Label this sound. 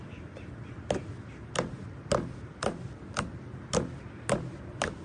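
slime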